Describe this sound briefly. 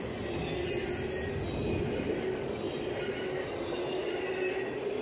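Double-stack intermodal freight train rolling past.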